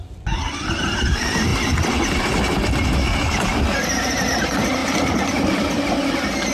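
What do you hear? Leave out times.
Children's electric ride-on toy jeep driving over a dirt track: the electric drive motors and gearboxes whine steadily, the whine rising as it sets off, with the plastic wheels rattling and clicking over the rough ground.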